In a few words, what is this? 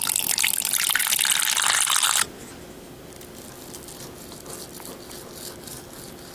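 matcha whisk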